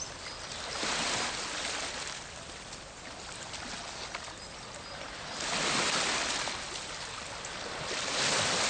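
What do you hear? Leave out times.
Sea surf washing over a rocky shore.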